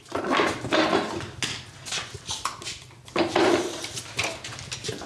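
Clattering knocks of metal and wood parts of a ukulele side-bending jig being handled as a second ram is mounted, in two bursts: one about half a second in and another about three and a half seconds in.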